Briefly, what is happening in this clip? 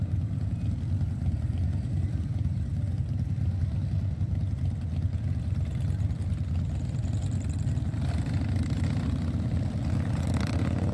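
A procession of large touring motorcycles running together, a steady engine rumble as bikes pull away one after another.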